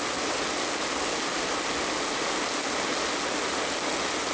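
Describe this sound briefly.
Heavy tropical rain pouring, a dense steady rush of water.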